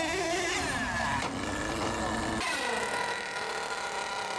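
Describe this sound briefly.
Small combustion engines of radio-controlled monster trucks revving and dropping back, the pitch rising and falling again and again as the throttle is worked, over a steady engine tone.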